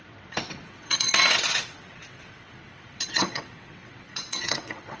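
Ice cubes and a long stirring spoon clinking against a glass goblet as an iced drink is stirred. The clinks come in four bouts, the longest and loudest rattle about a second in.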